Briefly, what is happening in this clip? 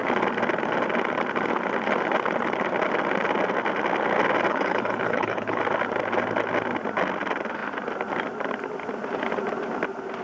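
Yamaha Fazer YS250's single-cylinder engine running under way, mixed with a steady rush of wind on the microphone.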